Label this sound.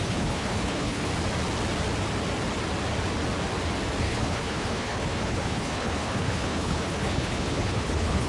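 noise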